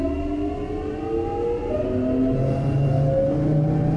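Hitachi GTO-VVVF inverter and traction motors of a Sotetsu 8000 series train, heard on board while it accelerates: several whining tones rise in pitch together, and the pattern shifts to a new set of rising tones about two seconds in, over the low rumble of the running train.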